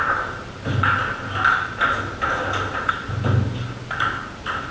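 Table tennis rally: a celluloid ball ticking off paddles and bouncing on the table, a sharp pinging click roughly two to three times a second. A couple of dull low thuds are mixed in.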